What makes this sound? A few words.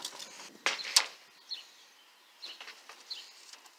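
picture frames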